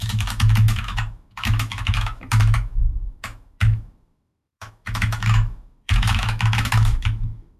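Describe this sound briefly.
Typing on a computer keyboard.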